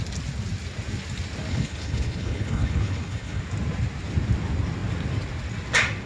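Windstorm: a steady hiss of wind, with gusts buffeting the microphone in a low rumble. A short, sharp hiss about five and a half seconds in is the loudest sound.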